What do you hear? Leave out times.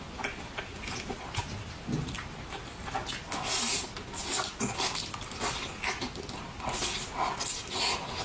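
A person eating: chewing mouthfuls of braised pork ribs and rice, with irregular mouth sounds and short sharp clicks throughout.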